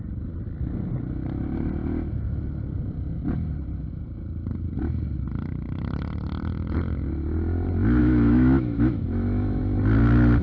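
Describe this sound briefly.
Honda Tornado 300cc single-cylinder trail bike engine under way off-road, revving up and easing off.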